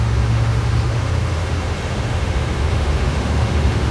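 Steady low hum with an even hiss inside the cabin of a 2021 BMW 7-Series, holding level throughout.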